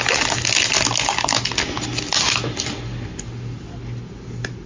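Crinkling of a Panini Elite basketball card pack's foil wrapper as it is handled and opened, dense for about the first two and a half seconds, then only a few faint ticks.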